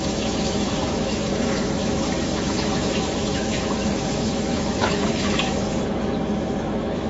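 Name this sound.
water tap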